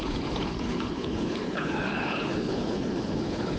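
Wind buffeting the microphone on an open surf beach, a loud, steady, low rumble. About one and a half seconds in, a brief higher-pitched tone rises over it for under a second.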